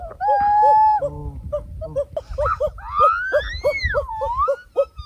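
Animal calls: a short call repeats about two to three times a second, with a longer held call near the start and a sweeping call that rises and then falls in pitch around the middle.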